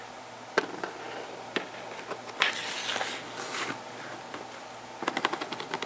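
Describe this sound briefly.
Long fingernails tapping and scratching on a cardboard box: a steady run of quick, light, irregular clicks, with a few brief scratches.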